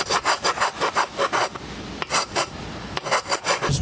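Hand file stroking back and forth across a powder-coated aluminum column-wrap base piece, taking the paint off so the epoxy can bond. Quick strokes, about six a second, ease off just before halfway and come back in two short runs near the end.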